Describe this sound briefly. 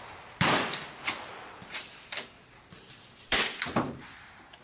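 Gunfire on a shooting range.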